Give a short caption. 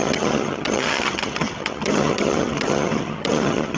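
Black Label 'Twisted Twins' 200-shot (2x100) firework barrage cake firing shot after shot.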